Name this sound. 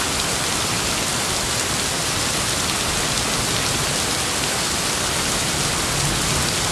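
rain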